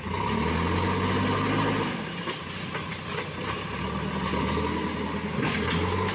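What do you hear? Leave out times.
JCB backhoe loader's diesel engine working under load, revving up and easing off several times as it shifts and pushes soil.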